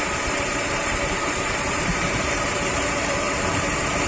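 Shimizu jet water pump running steadily, motor and impeller humming evenly, just after its mechanical seal and bearing were replaced.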